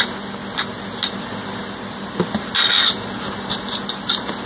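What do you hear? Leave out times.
Small plastic bottle cap being batted around by a cat, giving scattered light clicks and taps.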